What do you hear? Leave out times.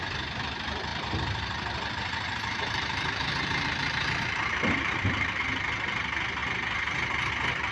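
Diesel engine of a hydraulic mobile crane running steadily with a knocking clatter.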